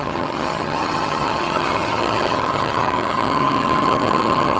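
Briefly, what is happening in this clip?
Sur-Ron X electric dirt bike riding along a paved path: a motor and drive whine whose pitch slowly rises and falls with speed, over steady tyre and wind noise.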